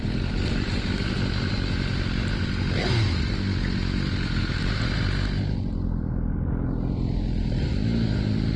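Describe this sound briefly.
Motorcycle engine running under a steady rush of wind and road noise, heard from the rider's own bike.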